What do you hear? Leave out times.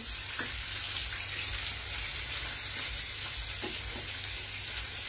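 Tilapia frying in hot oil: a steady sizzle, with a few light clicks and a low hum underneath.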